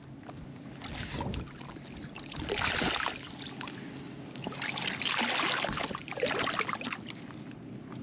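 Hooked speckled trout splashing at the water's surface as it is reeled in close: one burst of splashing about three seconds in and a longer one a couple of seconds later.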